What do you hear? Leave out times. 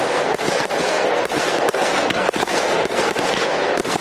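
Multi-shot firework cakes firing in a continuous barrage.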